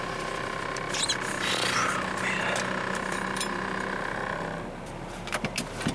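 A stainless-steel water bottle and its lid handled inside a car cabin, with light scraping, over a steady hum that stops about four and a half seconds in. Then a few sharp clicks about five and a half seconds in, the last the loudest.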